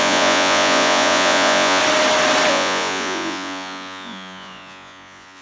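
Shark upright vacuum cleaner running at full speed with a steady motor whine and rushing air. About two and a half seconds in it shuts off, and the motor winds down with its whine sliding lower and fading over the last three seconds.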